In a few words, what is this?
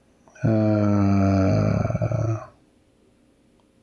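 human voice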